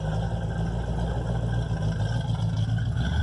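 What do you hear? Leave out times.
Classic cars driving slowly past with their engines running loud and low: a hot rod.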